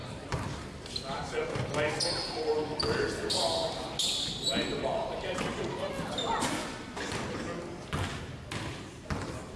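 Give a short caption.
Basketball game sounds echoing in a large gym: a ball bouncing on the hardwood floor, short high sneaker squeaks and indistinct players' voices.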